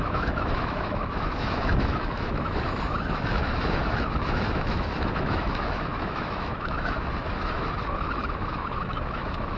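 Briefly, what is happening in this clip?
Steady wind rushing over an action camera's microphone on a bicycle riding at about 20 mph, with the rolling noise of wide tyres on pavement mixed in.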